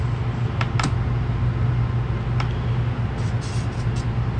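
Steady low hum of the shop's room noise with a few light clicks and taps as a tape measure is handled and shifted against the MDF enclosure.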